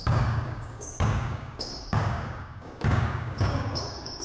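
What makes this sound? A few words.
basketball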